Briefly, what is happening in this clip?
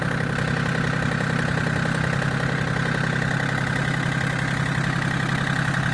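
John Deere 770 compact tractor's three-cylinder diesel engine running at a steady speed, heard from the operator's seat.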